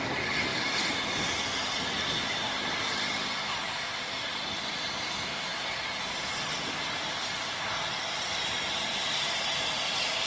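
Bulleid Battle of Britain class three-cylinder steam locomotive 34081 working steadily as it approaches, a continuous noisy sound with no distinct exhaust beats. A few faint steady low tones fade out a little under three and a half seconds in.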